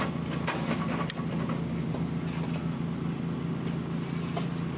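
An engine idling steadily, with a few sharp metallic clicks in the first second and a half as the hand crimping tool squeezes an aluminum connector onto the service cable.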